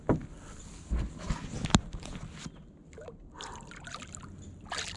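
Water trickling and dripping, with a few sharp knocks and a low thump, as a large gar tangled in the line is hauled out of the water.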